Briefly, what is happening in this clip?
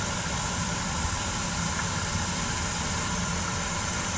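Water from a garden hose running at full flow down an old buried drainpipe, a steady rushing rumble with a few light knocks. The pipe takes the flow without backing up, a sign that the drain is clear.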